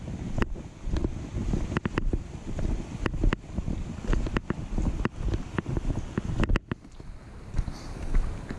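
Walking footsteps on a dirt trail, heard through a camera clipped to a backpack chest strap: a low rumble of rubbing and handling noise that pulses with each stride, with sharp clicks about once or twice a second as the clip and strap jolt. The clicks thin out about six and a half seconds in.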